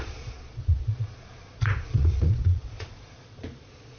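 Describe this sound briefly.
Knocks and taps of a knife and food being handled on a wooden cutting board.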